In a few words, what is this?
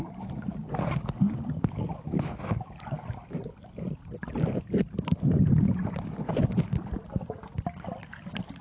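underwater noise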